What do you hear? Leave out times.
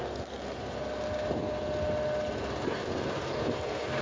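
Hitachi hydraulic excavator's diesel engine running steadily under load.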